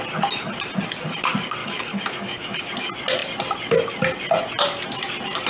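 Wire whisk beating an egg and heavy cream mixture in a ceramic mixing bowl, the wires clicking and scraping against the bowl in quick, uneven strokes.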